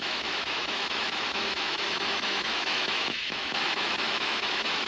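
Radio static from a spirit box sweeping through stations, played through a speaker: a steady hiss chopped by faint regular clicks, with one short falling burst about three and a half seconds in.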